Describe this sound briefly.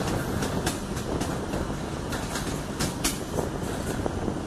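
Passenger train running on the rails, heard from an open coach window: a steady rumble of wheels on track with sharp clickety-clack over rail joints and points.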